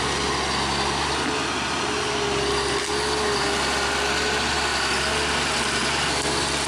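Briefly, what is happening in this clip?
John Deere forwarder's engine running steadily, with a steady whine held over it while the crane works.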